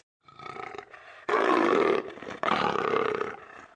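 Big cat roaring: a quieter growl first, then two loud roars of about a second each, the sequence starting over near the end.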